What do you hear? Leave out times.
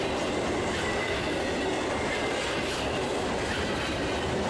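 Double-stack intermodal train of loaded container well cars rolling past at steady speed, wheels clattering on the rails with a faint high squeal from the wheels.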